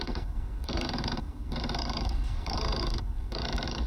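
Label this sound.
creak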